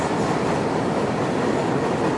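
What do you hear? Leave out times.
Subway train running on the rails at a platform.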